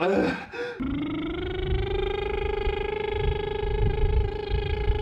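A man's voice: a short grunt, then one long held vocal note of about four seconds that holds a steady pitch and drops away at the end.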